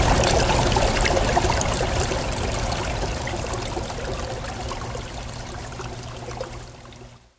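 A steady hissing, trickling noise with fine crackle. It fades gradually and is gone about seven seconds in.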